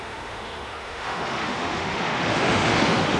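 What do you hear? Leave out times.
Surf washing in and out in slow swells.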